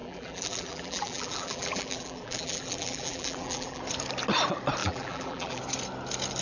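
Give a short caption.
A perch on a spinning line being landed by hand at the side of an inflatable boat: water splashing and dripping as the fish is lifted and unhooked.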